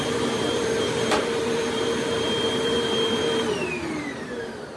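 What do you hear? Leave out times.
Hoover WindTunnel Rewind upright vacuum cleaner running steadily with a high whine.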